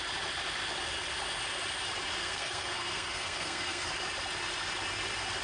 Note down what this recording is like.
Cicada sounds, Sound of water, Zoom H2n MS+XY